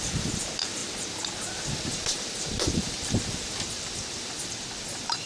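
A large knife chopping at a coconut in sharp, irregular strikes. There is a dull thud at the start, then about five cracks, the loudest two in the middle.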